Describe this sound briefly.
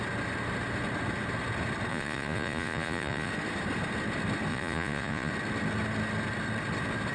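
Engine of a 120 Champ Lite dirt-track racing car running hard and steady through laps, heard close up from onboard with a loud, unbroken drone.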